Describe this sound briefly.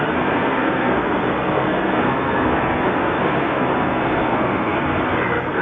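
Radio transceiver receiving, with steady static hiss from the speaker after the operator unkeys.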